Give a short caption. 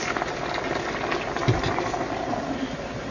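Chicken wings in coconut milk (ginataan) bubbling in a pot at a low simmer.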